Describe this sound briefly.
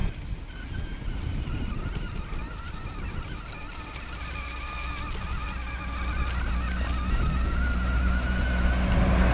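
Electric vehicle's motor, running in its Y (wye) winding, whining as it drives over rough ground, the whine rising and falling with speed over a heavy rumble.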